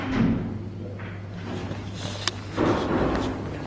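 A wooden room door with a lever handle being opened: a handle-and-latch clatter, one sharp loud click about two seconds in, and shuffling steps, over a steady low hum.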